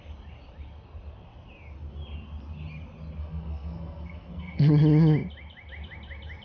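Outdoor ambience: a steady low rumble under a rapid, high chirping trill of about six chirps a second, which fades and returns near the end. About four and a half seconds in, a man's voice makes one short sound.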